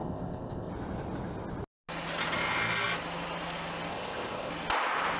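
Car engine idling as the tyre rolls slowly over objects on concrete; about five seconds in, an inflatable flamingo pool ring bursts under the tyre with a sharp, loud pop followed by a short rush of escaping air.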